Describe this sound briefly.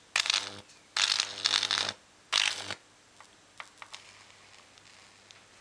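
High-voltage arc from a microwave oven transformer burning across a motherboard, crackling and buzzing in a series of bursts that start and stop abruptly, over the transformer's steady mains hum.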